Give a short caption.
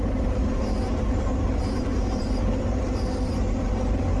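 Bizon combine harvester travelling, its engine and machinery running steadily and loudly as heard from inside the cab.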